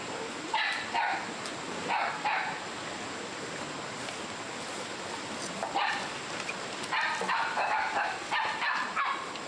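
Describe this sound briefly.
A dog barking and yipping in several short bursts.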